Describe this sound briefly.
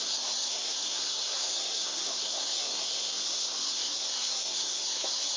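Steady high-pitched chorus of insects, with faint scraping of a hand carving gouge cutting into a wooden cane stem.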